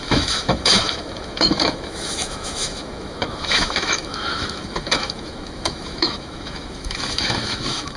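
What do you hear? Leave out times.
Scattered, irregular sharp clicks and knocks over a steady low hiss.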